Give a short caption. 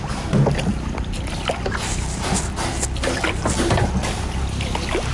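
Small rowed boat moving through shallow water.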